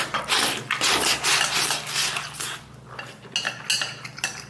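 Wooden chopsticks scraping and clattering against a metal plate as rice is shovelled off it, in quick repeated strokes. Near the end come a few separate sharp clinks, the loudest about four seconds in.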